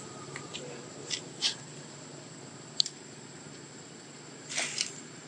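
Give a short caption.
A few short, faint clicks and ticks scattered over a low, steady hiss.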